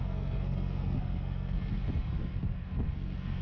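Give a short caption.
Wind buffeting the microphone in gusts, over a steady low engine drone.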